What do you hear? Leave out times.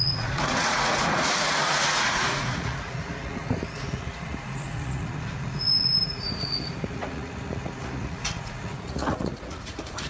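Hino FM 500 rear-loader garbage truck's bin lifter tipping a bulk bin of recyclable bottles and cans into the hopper.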